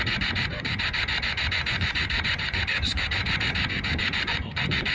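Spirit box, a radio that sweeps continuously through stations, giving out hissing static chopped into rapid pulses, about ten a second, as it scans the band.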